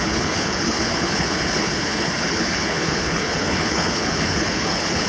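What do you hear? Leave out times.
Typhoon Mangkhut's storm-force wind rushing steadily between high-rise tower blocks, funnelled by the gap between the buildings, with heavy driving rain. A loud, unbroken roar that does not let up.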